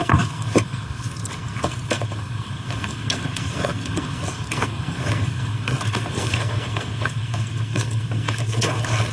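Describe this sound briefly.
Rough stones knocking against each other as they are fitted into a stone step by hand.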